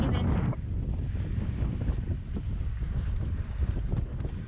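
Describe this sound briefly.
A telehandler's engine runs close by as a steady low drone, with wind buffeting the microphone.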